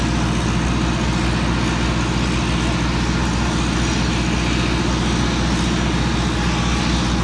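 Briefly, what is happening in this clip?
Steady low drone of aircraft engines on an airport ramp, holding even throughout.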